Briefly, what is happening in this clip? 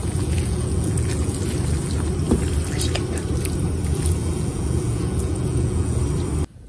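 Chopsticks stirring rice noodles into thick black bean sauce in a ceramic bowl.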